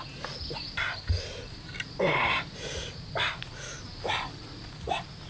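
A steady high insect drone, with short animal calls that rise and fall in pitch about once a second; the loudest call, near the middle, slides down in pitch.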